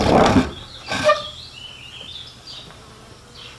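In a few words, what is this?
screed board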